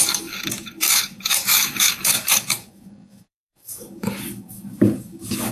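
Metal tactical pen handled in the hands: a quick run of sharp clicks and scrapes over the first three seconds, then a few faint soft taps as it is laid down on a cloth mat.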